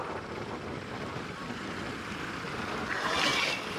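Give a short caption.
Wind and road noise from a moving vehicle, steady.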